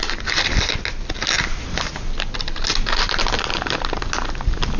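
Small clear plastic zip-lock bag crinkling as fingers pull it open and handle it, a run of irregular crackles.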